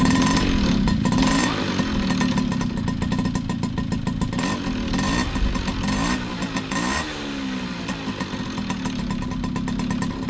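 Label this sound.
moped engine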